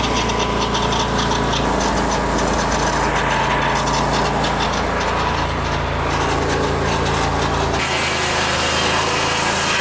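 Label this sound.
sawmill engine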